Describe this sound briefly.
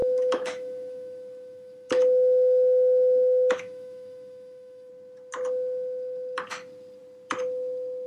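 Amiga 1000 audio test: a steady 500 Hz sine tone from the computer's Paula sound chip.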